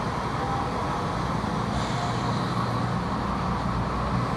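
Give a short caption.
Trenitalia Minuetto commuter train pulling out.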